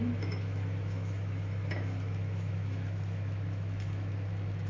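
Butter sizzling as it melts in a frying pan over a low gas flame, over a steady low hum. A single light click about one and a half seconds in.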